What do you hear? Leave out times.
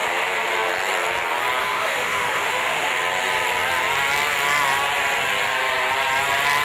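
Small motorcycle engines running hard as the bikes circle a vertical wooden wall. The engine pitch wavers up and down without a break.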